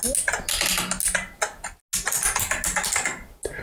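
Rapid typing on a computer keyboard, a quick run of key clicks with a brief pause about halfway.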